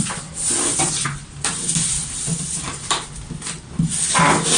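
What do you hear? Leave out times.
Tarot cards and paper notes being gathered up off a wooden desk. The cards slide and rub against each other and the tabletop.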